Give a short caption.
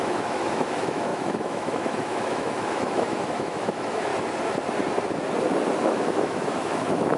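River cruise boat under way: a steady rush of wind on the microphone over the boat's engine and its churning wake.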